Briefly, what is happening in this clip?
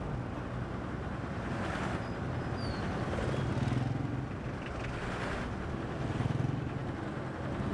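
Steady engine and road rumble heard from inside a vehicle driving slowly along a town street, with other traffic passing outside.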